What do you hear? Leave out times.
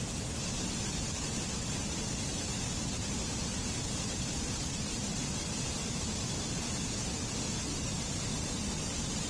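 Steady rushing water of a mountain stream cascading over boulders.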